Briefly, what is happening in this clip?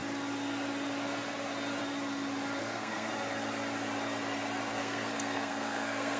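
Hoover Concept upright vacuum cleaner running steadily over carpet, a constant motor hum with rushing air.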